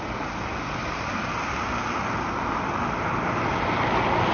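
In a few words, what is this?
outdoor ambience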